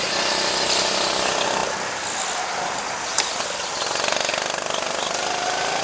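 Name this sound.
go-kart engine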